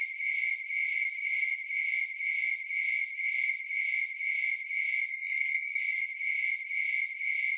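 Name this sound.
cricket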